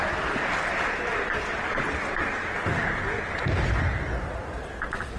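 A table tennis ball bouncing with light, sharp clicks: three about half a second apart, then a quick run of three near the end, over faint hall background noise, with a soft low thump in between.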